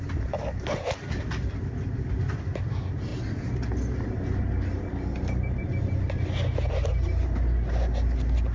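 Steady low rumble of a fishing boat's engine running, growing louder about six and a half seconds in, with a few knocks and rubs as the phone is handled.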